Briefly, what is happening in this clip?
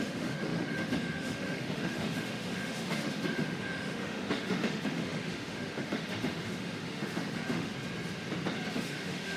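Double-stack container train cars rolling past at speed, a steady rumble with wheels clicking on the rails. A thin steady high-pitched ring runs over it.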